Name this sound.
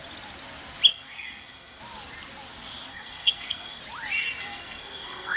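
bird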